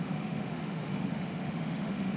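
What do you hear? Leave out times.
Steady whir of fans: the Ender 3 3D printer's cooling fans together with a ceiling fan and room air conditioner. The printer's stepper motors, though the bed and head are moving mid-print, are too quiet to stand out.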